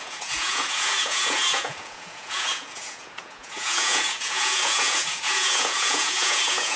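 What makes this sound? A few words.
servo motor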